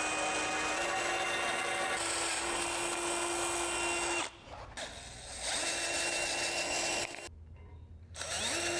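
DeWalt cordless drill boring through metal, running in three steady bursts with two short pauses and a quick spin-up before the last run. The holes are being drilled from the opposite side to deburr them.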